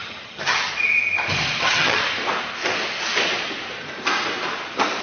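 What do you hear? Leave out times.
Hockey sticks and puck knocking and clacking during roller hockey play.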